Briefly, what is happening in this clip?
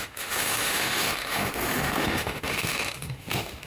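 A plastic parts bag crinkling as small Lego pieces are tipped out and clatter onto a wooden tabletop, with scattered sharp clicks of plastic bricks striking the wood and each other.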